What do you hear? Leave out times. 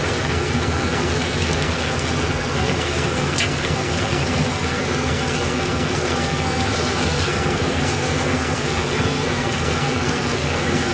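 Pot of sukiyaki broth with beef and vegetables simmering on a gas burner: a steady bubbling hiss, with a few faint clicks.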